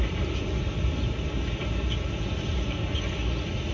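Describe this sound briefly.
Steady low rumble of a freight train in the distance, with a few faint bird chirps over it.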